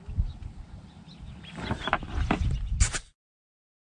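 Low rumbling and a few soft knocks from handling on a kayak, with one sharp click about three seconds in, after which the sound cuts off abruptly.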